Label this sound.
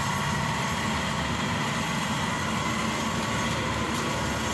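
combine harvester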